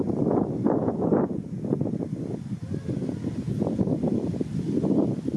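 Wind buffeting the microphone outdoors: an irregular, gusty low rumble that rises and falls.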